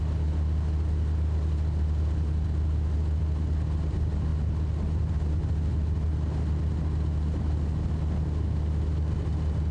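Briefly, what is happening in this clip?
Tohatsu 20 hp four-stroke outboard, a two-cylinder, running steadily with the boat under way at speed: a constant low drone over the rush of water from the wake.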